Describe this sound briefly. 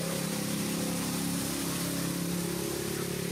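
A steady low motor drone whose pitch drifts slowly up and down.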